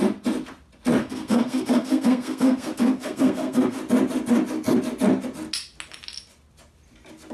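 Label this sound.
hand saw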